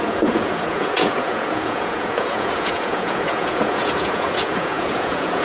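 Wooden stick spreading contact cement over a sheet: faint scraping and small clicks, with two light knocks about half a second in, over a steady background hiss.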